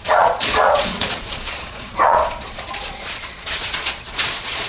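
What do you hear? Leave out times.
A dog barking repeatedly in short single barks and quick pairs, with uneven gaps between them.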